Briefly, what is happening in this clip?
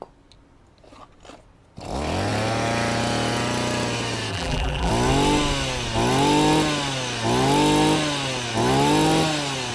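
Small two-stroke brush cutter engine with a spring-assisted recoil starter.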